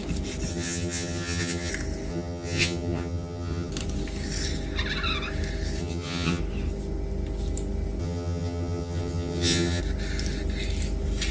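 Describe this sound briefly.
Filleting knife cutting along a trout's spine, a few soft scrapes of the blade against backbone and flesh over a steady low background hum.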